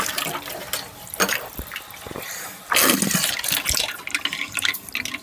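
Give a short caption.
Water draining down a stainless steel sink's plughole in a swirling whirlpool, splashing and gurgling unevenly.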